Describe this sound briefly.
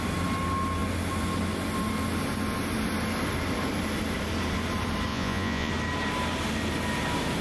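Airbus airliner's turbofan engines running, a steady loud rumble with a faint whine that slowly falls in pitch.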